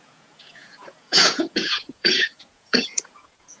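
A run of several short coughs, each starting sharply and dying away quickly, faint over a video-call line.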